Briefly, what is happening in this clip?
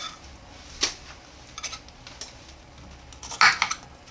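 Kitchen knife chopping an onion on a cutting board.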